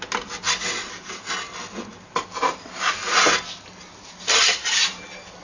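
Metal pizza peel scraping across the stone of an electric pizza oven as a pizza is slid off it and the peel is drawn back, in a series of short scrapes, the loudest about four seconds in.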